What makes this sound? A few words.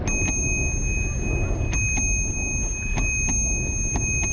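bicycle bell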